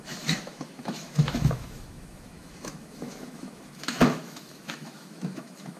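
Cardboard boxes being handled and a small box's flaps pulled open: rustling and scraping cardboard with several knocks, the heaviest thumps near one and a half seconds in and the sharpest knock about four seconds in.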